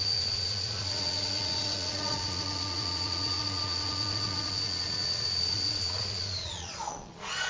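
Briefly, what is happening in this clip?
CNC vertical mill spindle turning at 6000 rpm with its cutter in the work under flood coolant: a steady high-pitched whine over a low hum and coolant hiss.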